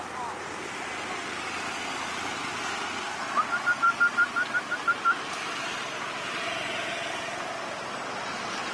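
A quick run of about ten short, high chirps, about six a second, lasting under two seconds near the middle, over a steady outdoor hiss.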